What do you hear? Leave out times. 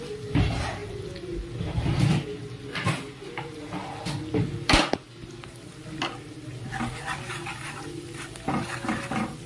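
Spice masala and par-boiled potatoes sizzling in hot oil in a pan, with a spatula stirring and knocking against the pan.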